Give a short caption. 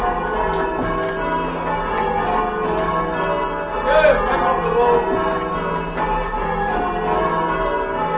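Church bells rung in changes by a band of ringers on the ropes, heard loudly from the ringing chamber in the tower. The bells sound without a break, in repeated runs of strikes that step down in pitch.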